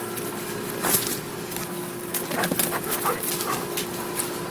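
Doberman Pinscher puppies at play, giving a few short whimpers and yips about halfway through, with light clicks and scuffles throughout.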